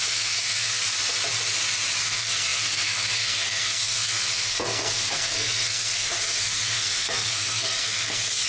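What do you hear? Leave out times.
Fish pieces in onion masala sizzling in a wok while a spatula stirs through them, with sharp knocks now and then as the spatula strikes the pan.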